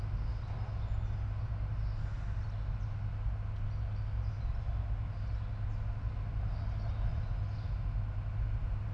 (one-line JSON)
{"title": "all the mornings of the ... - jul 9 2013 tuesday 07:03", "date": "2013-07-09 07:03:00", "latitude": "46.56", "longitude": "15.65", "altitude": "285", "timezone": "Europe/Ljubljana"}